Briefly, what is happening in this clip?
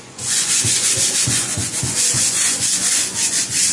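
Palms rubbing over fabric freshly glued onto an EVA foam sheet, smoothing it flat.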